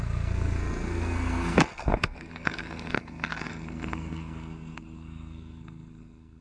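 Helicopter passing low overhead with a water bucket slung beneath, its rotor beating in a steady pulsing drone. A few sharp knocks and rustles come about one and a half to three seconds in as grass brushes against the camera. Then the helicopter fades away.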